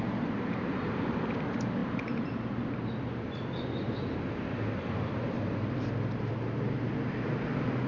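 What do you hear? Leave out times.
Road traffic noise.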